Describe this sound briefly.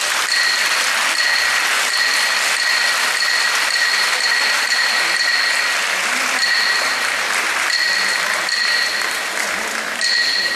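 Audience applauding.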